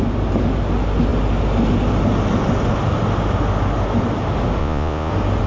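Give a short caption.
Diesel engines of LNER Intercity 125 (HST) power cars running loud at the platform, with a steady low drone and engine tones, as a train moves along beside the platform.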